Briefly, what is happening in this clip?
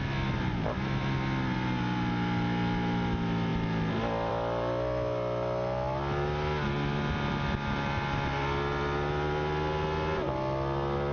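Sportbike engine ridden hard on a race track, heard from on the bike: the revs climb in pitch under acceleration and drop sharply at gear changes and braking, again and again.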